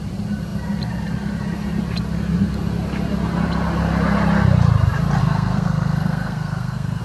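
Motor vehicle engine hum with road noise that swells and fades a little past halfway through, as a vehicle passes.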